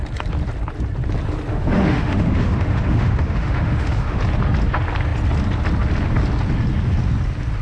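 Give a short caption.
Mountain bike riding down a bike-park trail: wind buffeting the microphone and a steady rumble of tyres on dirt, with many sharp rattles and knocks from bumps.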